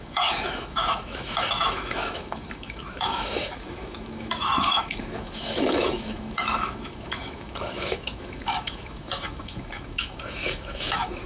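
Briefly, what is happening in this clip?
Metal spoons scraping and clinking against ceramic dinner plates as sauce is scooped up, in many short irregular clinks.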